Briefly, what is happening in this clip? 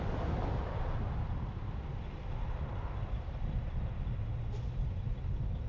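Semi-truck driving: steady diesel engine and road noise, heard from outside the cab.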